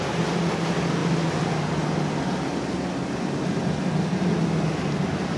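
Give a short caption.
Outboard engines of Boston Whaler boats running at speed, a steady low drone under the rush of waves and splashing wake, with wind buffeting the microphone.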